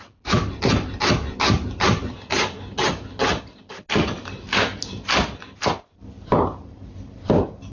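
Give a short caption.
Santoku kitchen knife cutting through vegetables and knocking on a wooden cutting board.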